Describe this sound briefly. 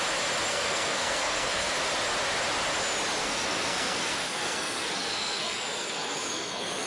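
Jet suit's small turbine engines running with the pilot standing on the ground.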